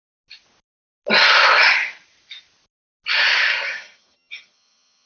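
A woman's heavy breathing: two long breaths about two seconds apart, the first louder, the breathing of exertion during exercise.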